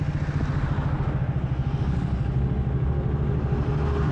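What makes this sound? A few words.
motorcycle engine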